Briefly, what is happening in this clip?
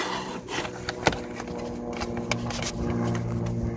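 Plastic engine cover being fitted back over a BMW N47 diesel engine: rubbing and scraping of plastic against the engine bay.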